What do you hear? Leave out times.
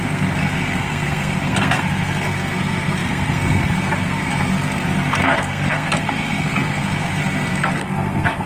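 JCB backhoe loader's diesel engine running steadily under load while the backhoe digs mud, with several short knocks from the bucket and arm.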